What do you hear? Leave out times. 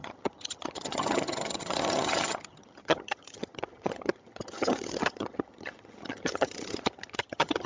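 Hands and tools working on a car's interior trim and fittings: a rapid, irregular run of clicks, knocks and scraping.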